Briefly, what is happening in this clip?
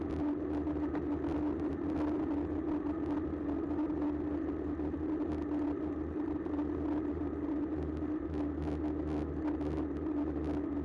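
Riding noise picked up by a camera mounted on a moving road bicycle: a loud, steady rush with a constant hum and a low rumble underneath.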